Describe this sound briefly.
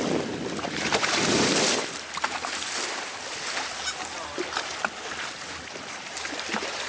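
Wind on the microphone and sea water splashing and lapping beside a boat, over a steady low hum.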